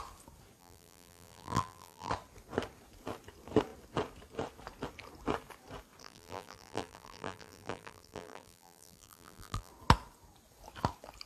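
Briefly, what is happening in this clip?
Wet chalk coated in gray clay paste being bitten and chewed: a steady run of crisp crunches.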